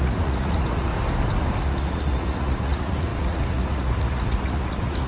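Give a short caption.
A cat lapping and eating soggy food from a bowl, small irregular clicks over a steady low rumble.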